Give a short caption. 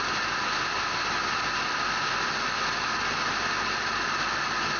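Loud steady drone of running diesel machinery in a ship's engine room, with a constant high whine over it.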